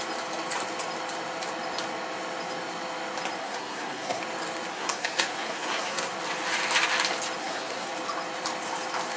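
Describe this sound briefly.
Raccoons crunching and chewing dry dog food kibble.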